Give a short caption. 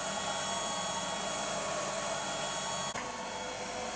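Longer B1 30W laser engraver at work, its air assist and cooling fan blowing with a steady airy hiss and a few fixed whining tones.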